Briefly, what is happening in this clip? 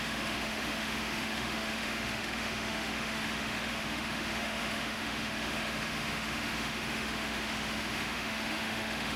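Engine of a BJR Falcon 40 articulated tractor running steadily, heard from the driver's seat as the tractor works a rotovator through the soil.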